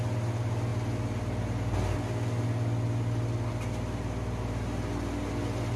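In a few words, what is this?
machine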